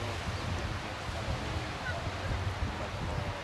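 Wind blowing against the microphone, with a steady wash of sea surf underneath.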